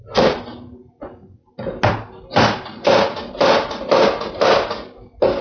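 Knife chopping potato on a cutting board: one chop, then a steady run of chops about two a second.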